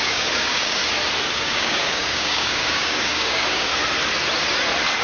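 Electric radio-controlled stadium trucks racing on a dirt track: a steady high hiss of their motors and tyres.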